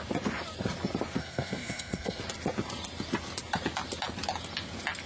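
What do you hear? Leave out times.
Hoofbeats of a ridden horse moving around a dirt arena, a run of dull strikes.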